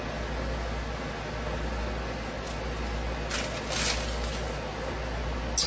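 Steady low room hum, with a few faint brief rustles in the middle as crushed Ritz cracker crumbs are sprinkled over haddock fillets in a baking dish, and a short click just before the end.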